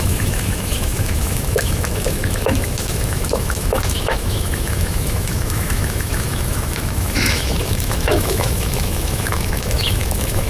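Thick tomato and cheese sauce simmering in a cast iron pan, with scattered sharp pops and clicks over a low bubbling hiss.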